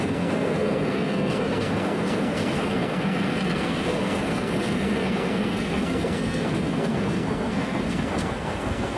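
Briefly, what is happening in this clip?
A rake of Pullman coaches rolling past at speed: a steady heavy rumble of steel wheels on the rails, with clicks as the wheels cross rail joints.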